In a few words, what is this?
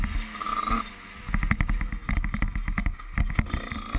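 motorcycle engine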